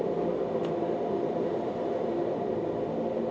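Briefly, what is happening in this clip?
Electric rack-railway train of the Wengernalp line running steadily, a hum with several steady tones over a rumbling noise.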